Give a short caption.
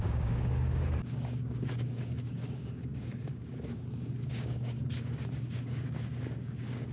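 Steady low drone of a running vehicle, with a constant hum under an even noise.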